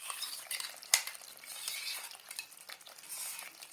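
A spatula scraping and clicking against a nonstick kadai as a thick paste is pushed into a simmering gravy, with a sharp knock about a second in, over a light sizzle from the pan.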